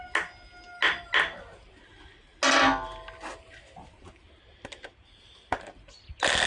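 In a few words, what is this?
cordless driver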